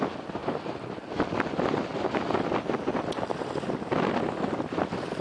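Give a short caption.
Strong wind buffeting the microphone.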